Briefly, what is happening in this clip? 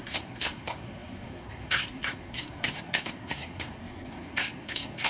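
A tarot deck shuffled overhand by hand.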